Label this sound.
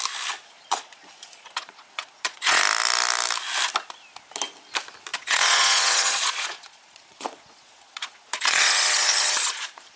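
power driver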